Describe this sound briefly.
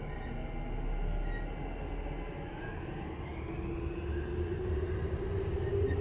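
Tokyu 5050 series train with Hitachi IGBT-VVVF inverter control, heard from inside the car as it pulls away.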